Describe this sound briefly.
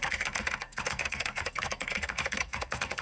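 Fast typing on a computer keyboard: a dense, uneven run of key clicks that starts abruptly.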